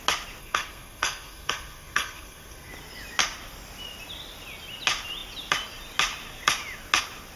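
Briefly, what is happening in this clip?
Hammer striking the top of a wooden stake, driving it into an earth mound.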